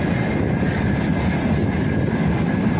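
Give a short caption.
Tank cars of a long freight train rolling past, their wheels rumbling and clacking steadily over the rails with a thin high whine on top.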